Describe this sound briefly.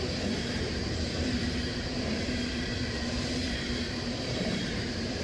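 Coal cars of a freight train rolling past at speed: a steady rumble of steel wheels on rail with faint regular clicks over the rail joints and a steady high-pitched ring.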